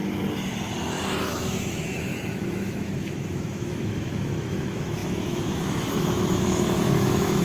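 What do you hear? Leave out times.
Street traffic, mostly small motorbike engines running and passing, a steady engine hum that swells and fades.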